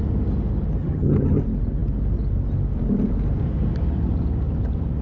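Engine of a Sea-Doo FishPro Trophy jet ski running steadily just after being started, as the ski moves off slowly through shallow water on its jet drive, with a brief rise in engine sound about one and a half seconds in.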